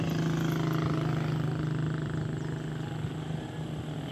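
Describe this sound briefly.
Road traffic: engines of passing motor vehicles running over steady road and wind noise.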